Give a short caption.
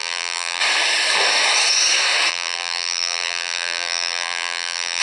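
Electric 1:10 touring cars racing around the track: a steady high whine and hiss of the motors and tyres, swelling briefly each time a car passes close by.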